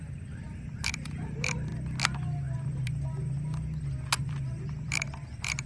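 Kodak M35 35 mm film camera's mechanism clicking as it is wound on and worked: about eight sharp clicks, spaced irregularly, some in quick pairs.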